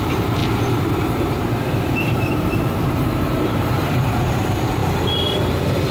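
Aloo bajji deep-frying in a large iron kadai of oil: a steady sizzle, with street traffic noise under it and a few short high beeps near the end.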